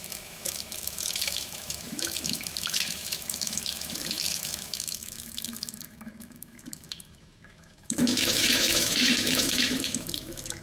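Water running from a kitchen mixer tap and splashing onto a cloth held under the stream, in two spells: the first fades about halfway through, and a louder second spell begins about two-thirds in and stops suddenly near the end.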